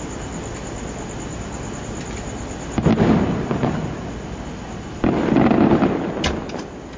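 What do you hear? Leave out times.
Aerial fireworks bursting.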